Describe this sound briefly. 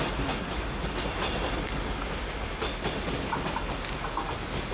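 A passenger train approaching along the track, a steady low rumble with scattered sharp clicks from the wheels over the rails.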